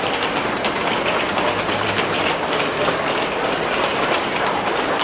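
Busy railway station ambience: a steady hubbub of people passing, with many small clicks from footsteps and rolling suitcases.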